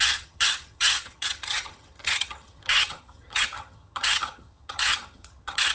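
Hand ratchet wrench clicking in short bursts, two or three a second, as it runs in a bolt joining the automatic gearbox to the engine.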